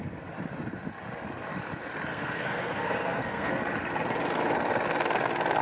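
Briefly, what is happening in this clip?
Mi-24 Hind attack helicopter flying past.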